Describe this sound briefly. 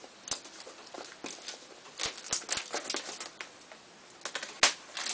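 Utility knife slicing through the clear plastic bag wrapped around a cardboard shipping box, with the plastic crinkling and tearing in short bursts and scattered sharp clicks.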